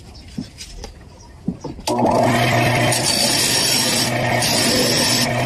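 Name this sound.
disc sander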